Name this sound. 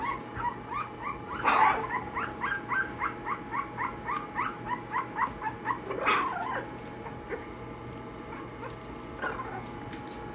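puppy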